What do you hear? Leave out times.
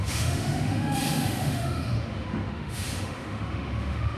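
Waste Management front-load garbage truck with a Curotto-Can arm at work: the natural-gas engine's rumble under a whine that rises and falls in pitch a few times as the hydraulics lift the can over the cab and dump it. Several sharp metal bangs come at intervals.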